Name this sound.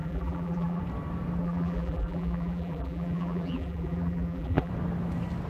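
hum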